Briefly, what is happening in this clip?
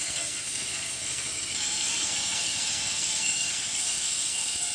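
Large vertical band saw running and cutting through thick tree trunks and stumps: a steady high whine under loud sawing noise that swells and eases as each piece is pushed through the blade, with brief lulls between cuts.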